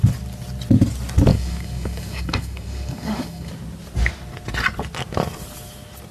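A hardcover picture book being handled and its page turned. It gives three sharp knocks in the first second and a half, then softer scattered taps and paper rustles.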